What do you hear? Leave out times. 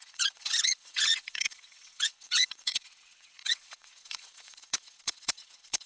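Wooden Langstroth hive-box sides being fitted together by hand at their finger-jointed corners: sharp wood-on-wood knocks and clicks.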